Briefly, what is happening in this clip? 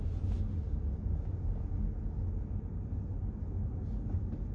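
Car driving through city streets, heard from inside.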